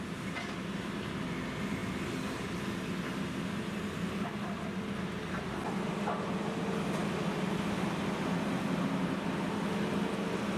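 Caterpillar 352F crawler excavator's diesel engine running steadily under digging load, with a few faint knocks through it.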